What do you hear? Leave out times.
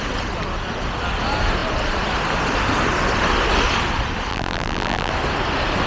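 Beach ambience: a steady wash of surf and wind with faint voices of people in the distance.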